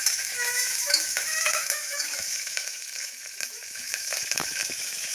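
Tempering of garlic, curry leaves and dried red chillies sizzling in hot oil in an aluminium pressure cooker. A steel spoon clicks and scrapes against the pot as it is stirred.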